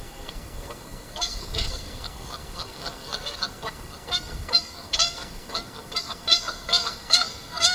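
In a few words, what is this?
goose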